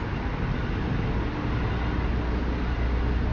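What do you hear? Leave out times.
Low rumble of road traffic, a motor vehicle's engine hum slowly growing louder.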